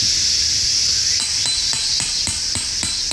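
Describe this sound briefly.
A hammer driving a tent peg into the ground.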